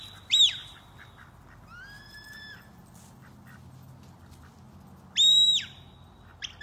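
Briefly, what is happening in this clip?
Sheepdog handler's whistle commands.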